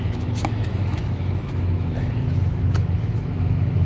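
Pokémon trading cards being slid and flipped through by hand, giving a few light clicks, over a steady low room hum.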